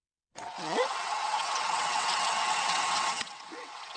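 Electric hair dryer blowing, a steady rushing hiss with a thin whine, switching on about half a second in and dropping to a lower level shortly before the end.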